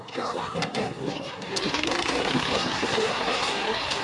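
Massey Ferguson 240 diesel tractor push-started by a group of men, its engine catching and running as a loud, rough steady noise that grows louder about one and a half seconds in. Men's voices shout over it.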